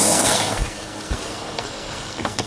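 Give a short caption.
A boat's livewell pump running with water spraying into the well.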